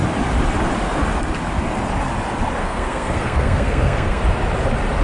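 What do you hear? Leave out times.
Fast-flowing mountain creek rushing steadily over shallow rocky riffles, with a low wind rumble on the microphone underneath.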